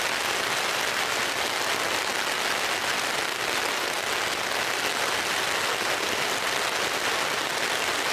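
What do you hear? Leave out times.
Heavy rain falling steadily, a dense hiss of drops.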